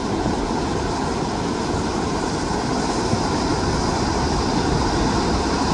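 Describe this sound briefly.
Sea waves surging and breaking against rocks: a continuous rush of surf with a deep low rumble beneath it, steady in loudness throughout.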